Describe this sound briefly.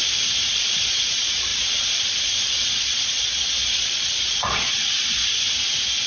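Instant Pot electric pressure cooker venting steam through its valve in a quick release: a steady hiss that slowly fades as the pressure drops.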